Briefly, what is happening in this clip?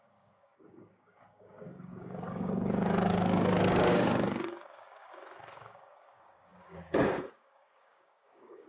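UH-60 Black Hawk helicopter passing low overhead.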